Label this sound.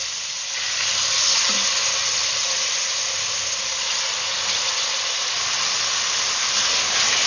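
frying meat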